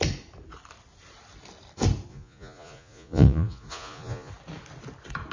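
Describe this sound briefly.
Hands squishing and kneading thick slime mixed with foam beads and glitter in a glass dish.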